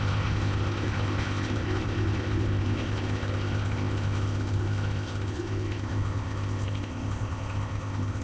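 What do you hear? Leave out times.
Small scooter engine idling steadily.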